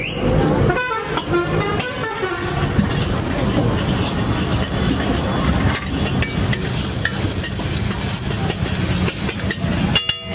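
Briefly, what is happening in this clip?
Chopped onion, tomato and coriander sizzling in oil on a hot flat iron griddle, over street noise with traffic and horn toots.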